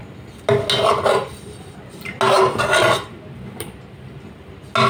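A metal spoon scraping and rubbing against a bowl in three separate strokes, each under a second long, as soft dumplings and yogurt are scooped out.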